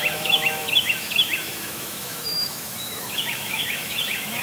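A songbird singing a fast series of repeated whistled notes, about four a second, over outdoor background noise. It sings one run that ends about one and a half seconds in and starts another near the end.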